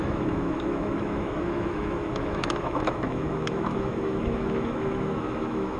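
Bicycle rolling along a paved path: steady tyre and road rumble with wind on the camera microphone and a low steady hum, broken by a few sharp clicks around the middle.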